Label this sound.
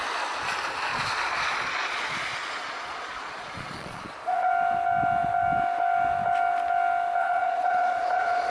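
crossing bell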